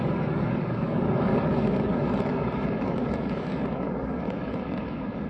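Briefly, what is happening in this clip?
Fighter jet flying away overhead, its loud jet-engine rumble slowly fading.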